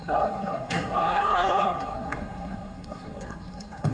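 A young male player's drawn-out shout, about a second long and rising then falling, with other voices around it: a team-huddle rallying call. A sharp knock comes just before it.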